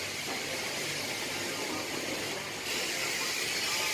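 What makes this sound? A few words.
pressure washer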